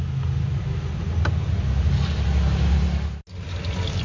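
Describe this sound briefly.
A steady low rumble, with a few sharp clicks of a steel knife and metal tongs on a plastic cutting board as a fried pempek is sliced.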